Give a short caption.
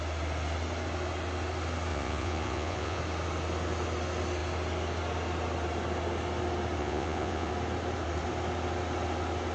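Electric motors and gearing of a Huina remote-control toy excavator whining steadily as its boom, arm and cab move, the whine slowly rising and falling in pitch over a low hum.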